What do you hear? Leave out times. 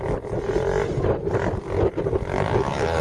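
Dirt bike engine revving hard under load on a steep hill climb, the revs swinging up and down quickly as the rider works the throttle, with scattered knocks.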